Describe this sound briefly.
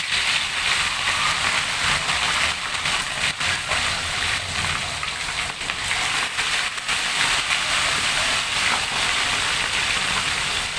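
Chicken pieces deep-frying in hot oil in a wok, a steady sizzle with scattered crackling pops.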